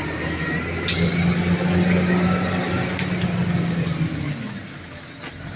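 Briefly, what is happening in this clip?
Diesel engine of the heavy machine holding a hoisted engine on its chain, running steadily.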